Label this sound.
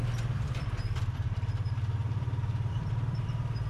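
engine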